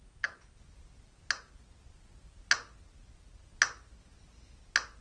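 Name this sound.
ticking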